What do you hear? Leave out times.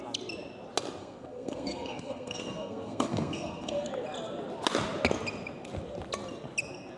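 Badminton rally in a gym: repeated sharp strikes of rackets on the shuttlecock, among short high squeaks of court shoes on the floor, over a murmur of voices in the hall.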